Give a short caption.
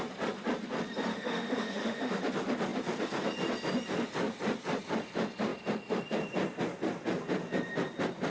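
Two steam locomotives double-heading a passenger train, working hard with rapid, regular exhaust beats and hissing steam.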